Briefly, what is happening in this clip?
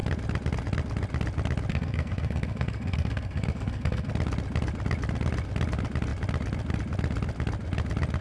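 Harley-Davidson Forty-Eight's 1200 cc V-twin through loud Vance & Hines exhausts.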